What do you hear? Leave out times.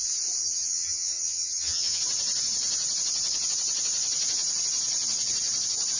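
Dense, steady high-pitched chorus of insects.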